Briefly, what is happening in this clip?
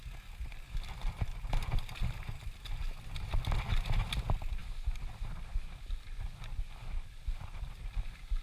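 Mountain bike rolling fast down a dirt forest trail, heard through an action camera: wind buffeting the microphone as a constant rumble.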